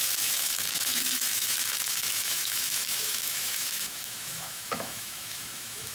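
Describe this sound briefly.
Food frying in hot oil in a nonstick frying pan, starting with a few faint ticks.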